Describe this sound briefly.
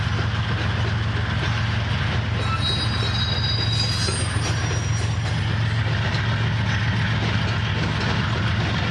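Canadian Pacific diesel locomotives running with a steady low engine drone as a locomotive consist rolls slowly past.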